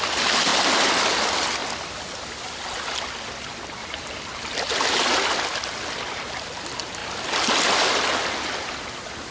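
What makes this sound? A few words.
water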